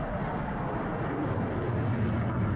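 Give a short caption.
Loud jet noise from an RAF Eurofighter Typhoon's twin Eurojet EJ200 turbofans as the fighter makes a high-speed pass.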